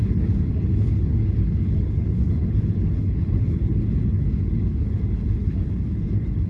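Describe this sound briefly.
Boeing 737-800 cabin noise heard from inside the airliner.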